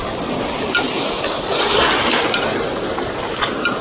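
Small waves washing onto a sand and shell beach with steady surf noise, punctuated by a few light sharp clicks of handling.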